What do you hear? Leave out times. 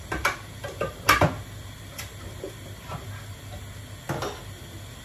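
Kitchen items being handled: four or five short sharp clicks and knocks.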